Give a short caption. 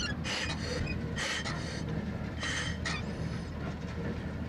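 A steady low engine hum in the background.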